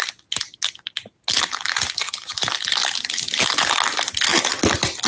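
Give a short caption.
A foil trading-card pack being torn open and crinkled in the hands.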